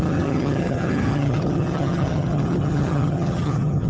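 Bajaj M80's small single-cylinder engine running under way on a rough dirt trail, its pitch wavering up and down with the throttle in the first second or so, then steady.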